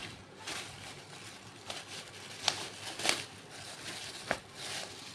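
Clear plastic shirt packaging crinkling and rustling as it is handled, with several sharper crackles, the loudest about three seconds in.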